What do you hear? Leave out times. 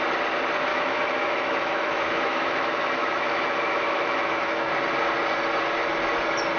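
A milling machine runs steadily while a 10 mm end mill cuts counterbores in a metal gear blank.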